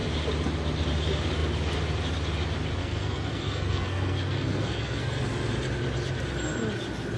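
Engines of Japan Ground Self-Defense Force Light Armored Vehicles running as the vehicles drive: a steady low engine rumble.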